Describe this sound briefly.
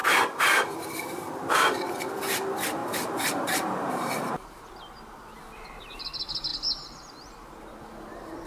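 A carving knife makes a few sharp slicing cuts into a small wooden bowl.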